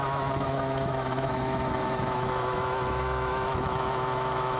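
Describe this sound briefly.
Dadalt MR 60 minimoto's two-stroke engine running under way at a steady high pitch, rising a little.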